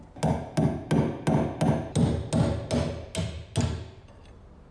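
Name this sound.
hammer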